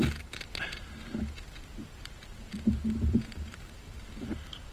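A few quick scraping strikes of a ferrocerium rod over birch bark tinder, the loudest about a quarter second in, with softer low sounds around three seconds in.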